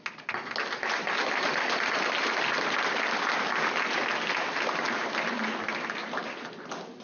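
Audience applauding, many hands clapping together. It swells within the first second or two and dies away near the end.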